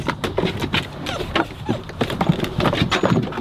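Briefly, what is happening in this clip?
Weimaraner puppies scrabbling about in a plastic wagon, many quick irregular clicks and scratches of claws on the plastic, with a few brief whimpers.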